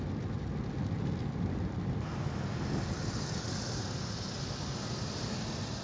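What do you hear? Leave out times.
Heavy rain with the road noise of a moving car, a loud steady hiss and rumble.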